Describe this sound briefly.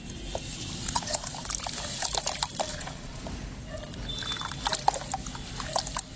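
A sand-and-cement block crumbling by hand in a basin of water.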